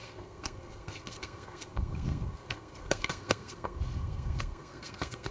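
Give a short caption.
Tarot cards being shuffled by hand and dealt onto a cloth-covered table.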